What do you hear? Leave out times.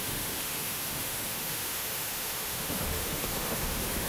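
Heavy rain falling steadily, with thunder rumbling in low, rolling swells several times.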